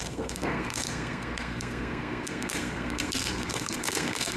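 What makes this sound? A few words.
card pack wrapper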